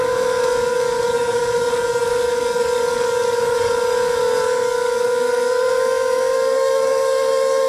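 Motors and propellers of a 260-size FPV quadcopter whining at a steady high pitch, heard through its onboard camera's microphone.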